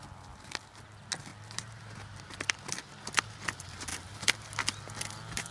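A horse trotting on a dirt arena: irregular sharp hoof clicks and beats, thickest through the middle and later part as it passes close, over a steady low hum.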